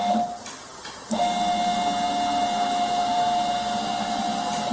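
Stepper motors of a desktop robot arm whining steadily as the arm is jogged downward by joystick. The whine stops about half a second in and starts again about a second later, running until near the end.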